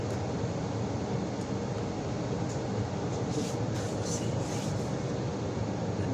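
A steady low rumbling noise, with a few faint scrapes about halfway through as a thin metal pick works gravel out of a car tyre's tread.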